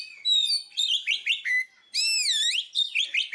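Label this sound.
magpie-robin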